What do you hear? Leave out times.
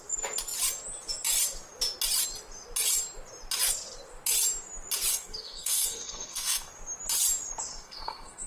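Birds chirping.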